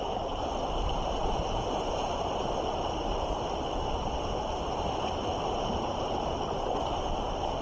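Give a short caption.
Steady rush of the Moira River running high and fast with spring thaw, with a low rumble that swells and fades.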